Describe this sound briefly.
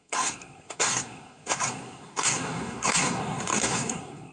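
Small kitchen knife slicing a red onion on a stainless steel plate: repeated crisp cuts with the blade clicking against the metal, in several runs with short pauses between them.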